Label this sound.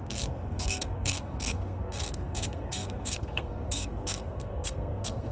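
ratchet wrench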